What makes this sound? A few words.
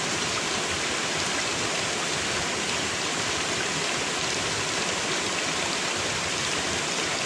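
stream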